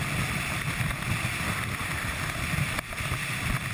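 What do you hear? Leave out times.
Skeleton sled sliding at speed down an ice track, heard from onboard: the steel runners on the ice and the rushing air make a steady, loud rumble and hiss, with wind buffeting the microphone.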